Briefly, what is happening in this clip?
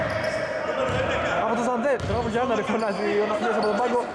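A basketball bouncing on a hardwood gym floor amid players' voices calling out, all carrying the echo of a large sports hall.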